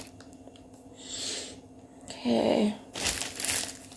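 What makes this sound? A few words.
plastic bag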